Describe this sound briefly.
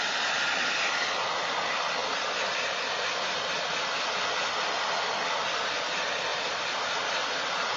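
Handheld hair dryer blowing steadily over a wet watercolour painting to dry the paint, its tone wavering slightly as it is moved about.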